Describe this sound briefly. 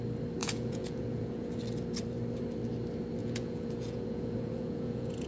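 Clicking and clattering of small plastic pieces being handled: Mini Brands toy capsule shell halves and miniatures.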